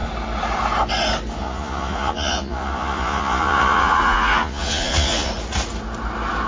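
A person blowing long, airy breaths across wet acrylic pour paint on a tile to push the paint out toward the edges. Several blows are each broken by a quick intake of breath.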